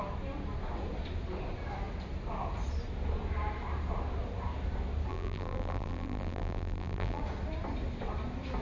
Walking into the station
Sony PCM D50+ Soundman OKM II
Taipei City, Taiwan, 27 April 2014, ~13:00